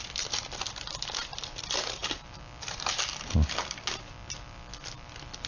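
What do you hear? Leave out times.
Foil trading-card pack wrapper crinkling and tearing as gloved hands work it open: faint, irregular crackles.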